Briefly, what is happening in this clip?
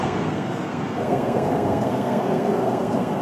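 Steady city road traffic, with the low hum of a large engine running close by, the city bus on the road beside the park.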